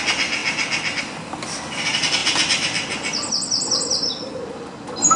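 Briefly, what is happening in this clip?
Eurasian wren singing: short bursts of rapid, high trilled notes, repeated several times with pauses between them.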